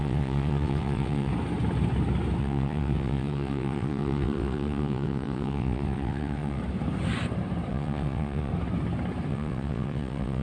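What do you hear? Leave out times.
Tugboat's diesel engine running steadily under towing load, its propeller churning the river water into a constant low drone.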